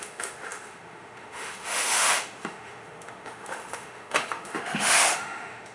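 A knife cutting the packing tape on a cardboard shipping box: two longer scraping cuts, about one and a half and four and a half seconds in, between scattered clicks and taps as the box and knife are handled.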